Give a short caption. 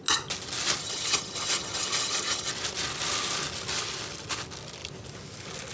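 A metal spoon clinks sharply against a glass bowl several times while stirring a thick sauce.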